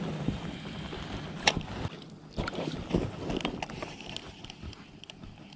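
Scattered light clicks and rustles from handling a spinning rod and reel aboard an inflatable packraft, the sharpest click about two seconds in. A light hiss of wind on the microphone dies down after about two seconds.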